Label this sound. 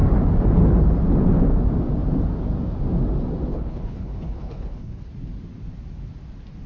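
thunder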